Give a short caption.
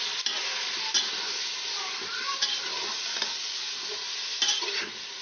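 Beef frying in ghee, sizzling steadily, while a spoon stirs it and clicks against the pot several times.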